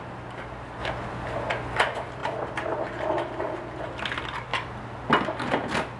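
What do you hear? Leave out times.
Clicks, taps and light rustling from handling a small glass vial with a black plastic cap and a small cardboard box.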